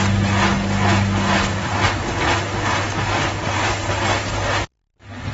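Paratha frying in melted butter on a tawa over low heat: a faint, steady sizzle with a low hum beneath it. The sound cuts out briefly near the end.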